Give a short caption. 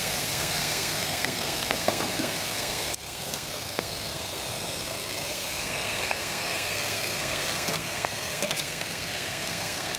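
Pork and cabbage sizzling in a steel frying pan while yakisoba noodles are added, with a few light clicks of metal tongs.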